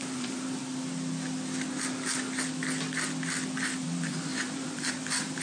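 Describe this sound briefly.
Palette knife scraping and pressing oil paint against gessoed canvas while mixing it.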